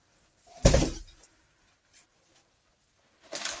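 A man's short, low grunt about a second in, while he is bent into a box. Packing paper starts rustling near the end.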